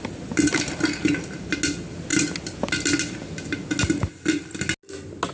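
Popcorn kernels popping inside a closed aluminium pressure cooker: irregular sharp knocks against the lid and walls, a few a second, each with a short metallic ring. The popping stops about four and a half seconds in.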